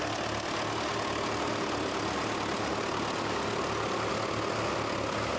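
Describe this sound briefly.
Doe Triple D tractor's twin Fordson Super Major four-cylinder diesel engines running steadily under load while pulling a six-furrow plough.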